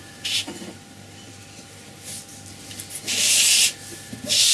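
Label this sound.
paper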